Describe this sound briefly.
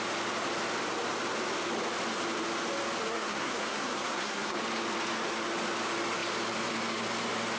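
An R160 subway train standing in a station with its doors open, idling. Its air conditioning and onboard equipment give a steady hum under a broad, even hiss.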